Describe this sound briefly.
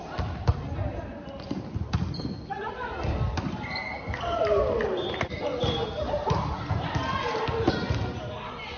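Indoor volleyball rally: the ball is struck and hits the floor several times, each a sharp knock echoing in a large gym hall, among players' calls.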